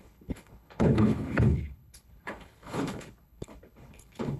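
Knocks and thumps of a boxed circuit trainer being set down on a wooden workbench and handled. The loudest thump comes about a second in, with smaller knocks after it.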